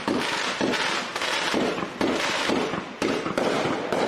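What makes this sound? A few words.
fireworks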